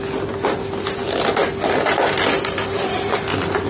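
Cardboard packaging being handled and worked open by hand: irregular rustling and scraping with a few sharp clicks, busiest in the middle. A faint steady hum runs underneath.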